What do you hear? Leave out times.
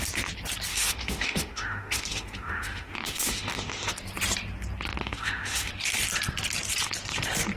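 Six-week-old puppies moving about on newspaper in their pen: irregular crinkling, scratching and rustling, with a few short, faint squeaks.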